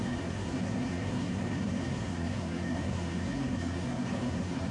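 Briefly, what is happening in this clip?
Snowblower's gasoline engine running steadily under load while it throws snow out of its chute.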